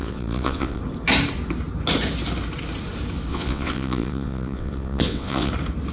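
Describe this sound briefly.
Metal snap-hook clasps on a leather handbag strap clicking and jangling as the strap is handled and clipped onto the bag, with faint rustle of the leather. Several sharp clicks.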